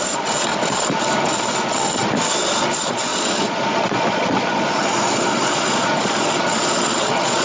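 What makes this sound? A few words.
wood lathe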